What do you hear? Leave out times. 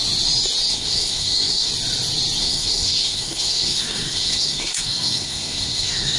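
Steady, faint high-pitched background hiss.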